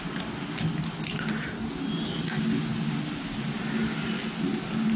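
A few light metallic clicks and ticks, the sharpest about two and a half seconds in, as an Allen key works the set screws of an Urmosi thumb throttle on a quad's handlebar. A steady low hum runs underneath.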